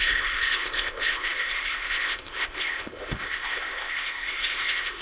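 Daiwa Exist 2506 spinning reel whirring steadily as the line is retrieved, with a few sharp clicks; the reeling stops suddenly near the end.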